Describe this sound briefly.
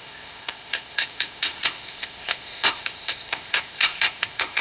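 Sharp metal taps on a screwdriver driven into the top of a seized carburetor, struck with a pair of diagonal cutters to knock a stuck throttle slide down and free it. A few scattered taps.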